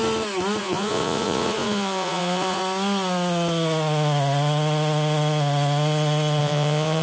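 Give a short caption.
Husqvarna 372XPW two-stroke chainsaw at high revs, cutting through a large log.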